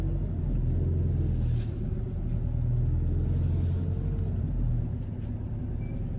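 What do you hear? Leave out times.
Steady low rumble of a moving bus's engine and road noise, heard inside the bus.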